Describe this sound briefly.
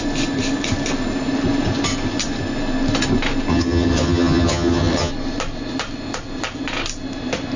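Blacksmith's tongs and a hot steel horseshoe handled on an anvil.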